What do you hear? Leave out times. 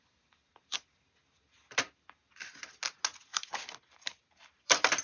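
A plastic lettering stencil and sheets of paper being handled and shifted on a desk, with a pen working over them.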